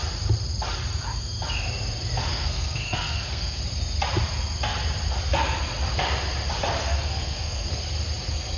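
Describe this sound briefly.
A steady high-pitched drone of insects buzzing, with a low rumble underneath and scattered brief rustles and taps close by in the grass and dry leaves.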